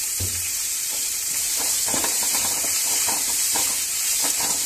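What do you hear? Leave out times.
Chopped onion, dried red chillies and curry leaves sizzling in hot oil in an aluminium kadai, a steady hiss as the onions fry towards golden.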